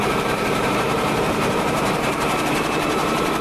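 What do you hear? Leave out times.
Bell 47 helicopter's piston engine and rotor running steadily in cruise flight, heard from inside the cockpit.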